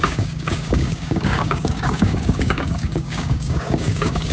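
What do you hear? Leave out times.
Hands mixing and squishing chopped, marinated duck pieces in a metal bowl: irregular wet squelches and knocks of meat and bone against the bowl, over a steady low hum.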